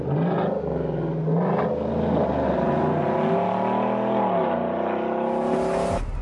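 Chevrolet Silverado V8 with an AWE catback exhaust accelerating hard through the gears. The pitch climbs and drops back with each upshift, and the sound cuts off suddenly near the end.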